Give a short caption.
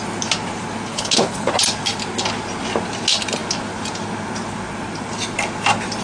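Scattered light metallic clicks and clinks of small metal tools and weights being handled against the needle bed of a Silver Reed mid-gauge knitting machine.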